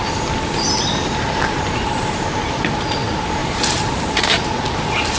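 Forest ambience: a steady faint high tone and a few small birds chirping briefly about half a second in, with sharp clicks and rustles in the leaf litter as a southern cassowary forages at the ground. The loudest cluster of clicks comes about four seconds in.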